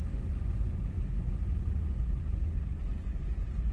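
Steady low rumble of a vehicle's engine and tyres heard from inside the cab while driving slowly across a gravel yard.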